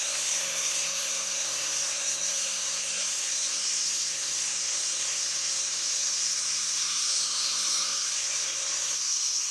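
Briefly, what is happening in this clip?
Angle grinder fitted with a cup brush, scrubbing rust off a steel scissor blade.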